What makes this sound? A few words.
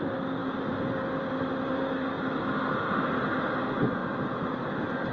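jet engine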